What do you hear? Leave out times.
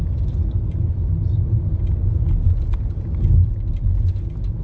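Steady low rumble of road and engine noise inside a moving car's cabin while driving at a steady speed.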